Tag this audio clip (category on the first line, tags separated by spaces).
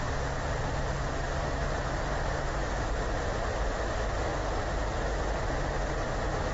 Soundscapes > Nature
alice-holt-forest meadow natural-soundscape nature phenological-recording raspberry-pi soundscape